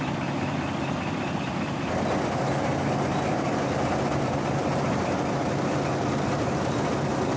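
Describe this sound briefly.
Volvo semi-truck's diesel engine idling steadily just after start-up, while its air system fills the airbags.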